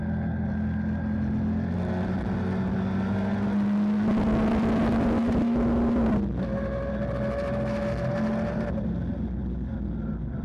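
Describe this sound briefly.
Race car engine heard from the open cockpit at speed on track, its pitch climbing as it accelerates and falling as it slows for corners, several times over.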